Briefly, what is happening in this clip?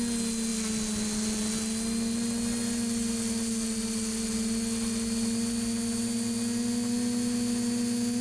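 TBS Discovery quadcopter's motors and propellers buzzing in flight, heard from the GoPro mounted on the frame.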